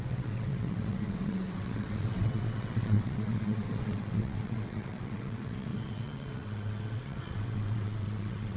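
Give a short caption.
Road traffic: car engines idling and moving slowly, a steady low hum that swells and eases.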